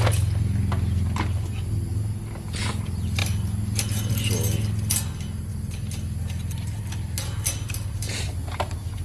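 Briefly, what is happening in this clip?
Yamaha 110 SS two-stroke engine idling with a steady low hum, just after being kick-started. Keys rattle and click on the ignition over it.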